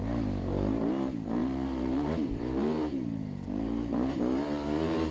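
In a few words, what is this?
engine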